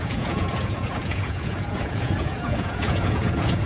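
Vehicle driving over a rough road, heard from inside the cab: a steady low engine and road rumble with continual rattling and clatter.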